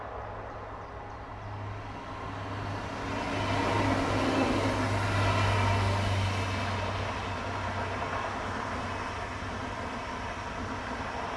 under the pedestrian bridge, Muggenhof/Nuremberg
highway and train sounds reflected off the bottom of the bridge